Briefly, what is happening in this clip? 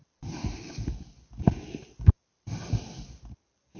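Kinetic sand being crushed and squished as a plastic press tool is pushed down through a cone of it, heard as several short stretches of soft noise with brief silent breaks between them.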